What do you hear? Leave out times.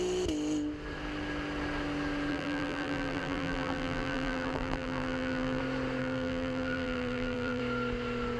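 2017 Acura NSX's twin-turbo V6 running through a PRIDE valved exhaust with catted downpipes, heard close to the exhaust tips while the car drives along, its note slowly drifting in pitch.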